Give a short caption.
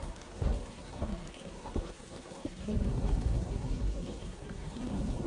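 Rain and thunder.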